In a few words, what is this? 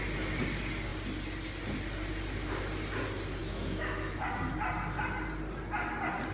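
dog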